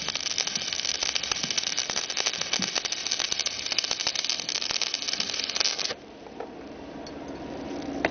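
Stick (MMA) welding arc from a Dedra DESI200 inverter welder, with a 3.25 mm covered electrode run at 200 A, crackling and sizzling steadily. The arc cuts off suddenly about six seconds in, leaving a quieter steady hum.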